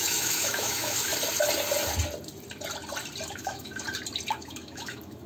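A kitchen tap runs into a stainless steel teapot for about two and a half seconds, then stops. After that the rinse water splashes and drips as the pot is swirled over the sink.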